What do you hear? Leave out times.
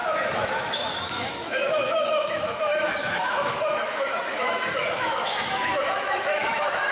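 Basketball bouncing on a hardwood gym court, with several voices calling out across the hall.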